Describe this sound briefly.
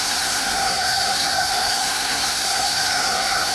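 A GEPRC Cinelog 35 FPV drone's brushless motors and propellers, heard close up from the drone itself: a loud, steady high whine with hiss as it flies.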